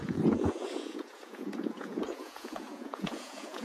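Wind buffeting the microphone, heaviest in the first second and then a steadier rush.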